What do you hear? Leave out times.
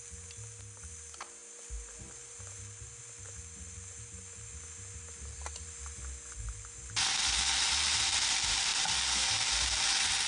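Thin slices of beef sizzling as they sear in olive oil in a nonstick frying pan.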